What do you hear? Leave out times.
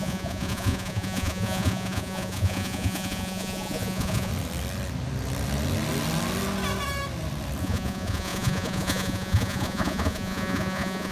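Several demolition derby cars' engines running and revving at once, their pitch repeatedly rising and falling.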